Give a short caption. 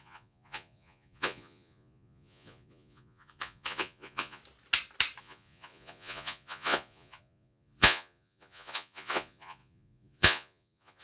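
Sharp plastic clicks and clacks from a Nerf-style foam-dart toy blaster's mechanism being worked by hand, coming in irregular clusters.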